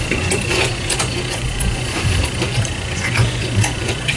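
A person chewing a mouthful of nachos close to the microphone: soft irregular clicks, wet mouth sounds and faint crackles of tortilla chips.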